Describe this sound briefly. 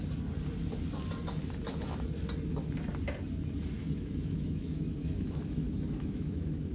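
Leafy greens sizzling as they are stir-fried in a wok, a metal ladle scraping and clanking against the wok in frequent short strokes. Under it runs the steady low rumble of the high-flame gas wok burner.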